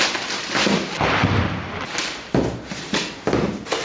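Plastic courier mailer bag crinkling and tearing as a cardboard box is pulled out of it, with a series of sharp crackles and snaps.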